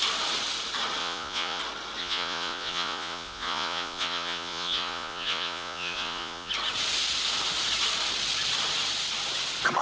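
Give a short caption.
Railway train noise: a steady, dense rumbling and clattering din.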